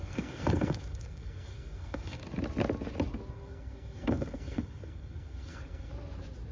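Sneakers and cardboard shoe boxes being handled: scattered rustles and light knocks, with the sharpest knock about four and a half seconds in.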